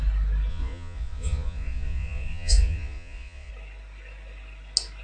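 A few faint, sharp computer mouse clicks, about four spread through the stretch, over a low hum that fades out about halfway.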